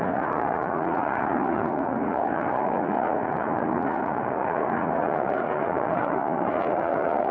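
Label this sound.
jet engine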